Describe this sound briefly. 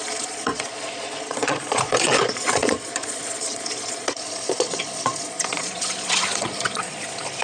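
Kitchen tap running into the sink while dishes are washed, with clinks and knocks of dishes and utensils throughout.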